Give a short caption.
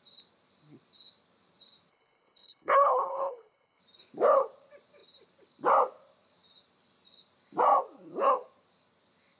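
Beagle barking in single barks, eight in all.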